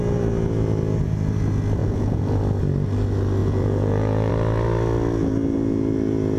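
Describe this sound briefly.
Supermoto motorcycle engine heard onboard while lapping a track, its pitch repeatedly climbing under acceleration and dropping back as the rider shifts and brakes for corners.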